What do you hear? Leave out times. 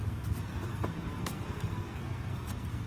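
Steady low engine-like hum of street background.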